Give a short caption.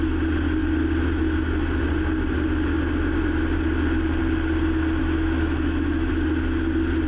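Small propeller aircraft's engine and propeller droning steadily in level cruise flight, with no change in power.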